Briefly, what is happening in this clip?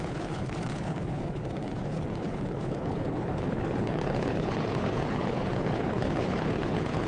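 Space Shuttle launch: the main engines and solid rocket boosters at ignition and liftoff, a loud, steady roar.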